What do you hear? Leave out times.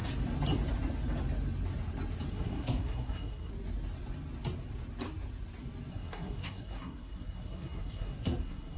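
An electric trolley line car rolling along the rails.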